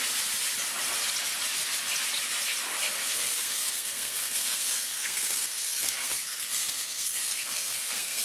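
Compressed-air blow gun hissing steadily as it blasts a motorcycle engine block, drying off the solvent wash and blowing out the last grit.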